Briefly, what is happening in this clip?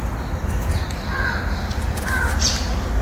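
Crows cawing in short calls.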